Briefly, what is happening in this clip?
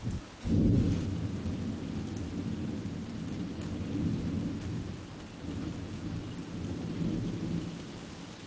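Thunder.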